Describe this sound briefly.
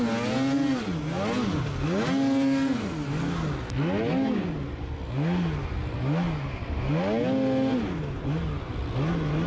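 Polaris Khaos Slash 9R snowmobile's two-stroke twin engine revving up and down again and again with quick throttle blips.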